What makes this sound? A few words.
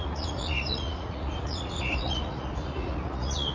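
bird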